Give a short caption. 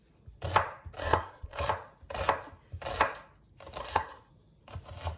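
Chef's knife slicing an onion on a wooden cutting board.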